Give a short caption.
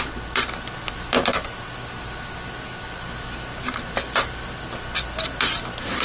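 Irregular sharp taps and clicks, about ten, of a flat metal spatula against the filling plate as dumpling filling is scooped onto wrappers and the dumplings are folded by hand, over a faint steady hum.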